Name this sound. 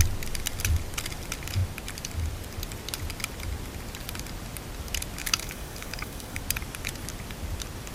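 footsteps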